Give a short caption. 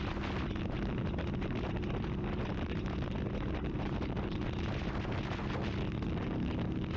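Harley-Davidson V-Rod's liquid-cooled V-twin running at steady highway speed, heard from on the bike, with wind buffeting the microphone.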